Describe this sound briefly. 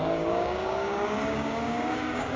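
Drift cars sliding in tandem, their engines revving up and down as the throttle is worked, with tyres squealing and skidding.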